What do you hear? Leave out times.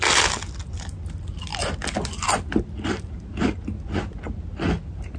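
A person biting into and chewing a crisp round biscuit close to the microphone: a string of separate crunches.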